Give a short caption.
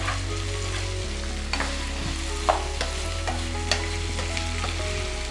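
Vegetables sizzling in a non-stick frying pan on a gas hob while a spatula stirs them.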